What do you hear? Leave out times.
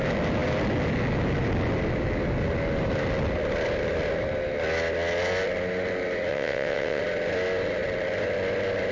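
Komet K77 100cc two-stroke kart engine at racing revs, heard on board.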